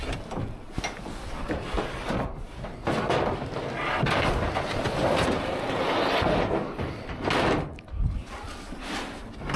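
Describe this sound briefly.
Scrap metal shelving and wooden shelf boards clattering and scraping as they are shifted by hand inside a steel skip, with irregular knocks and bangs.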